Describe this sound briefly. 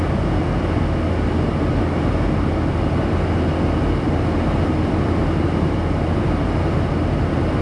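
Boeing 737-800 cabin noise in flight, heard from a window seat over the wing: the steady drone of its CFM56 turbofans and rushing airflow, with a strong low hum.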